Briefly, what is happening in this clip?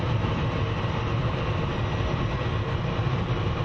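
Steady low rumble of a moving vehicle's engine and tyres, heard from inside the cab as it drives along at an even speed.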